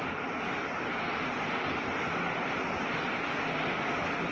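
Steady crowd noise from a ballpark crowd, an even wash of many voices with no single sound standing out, heard through the narrow, hissy sound of an old radio broadcast recording.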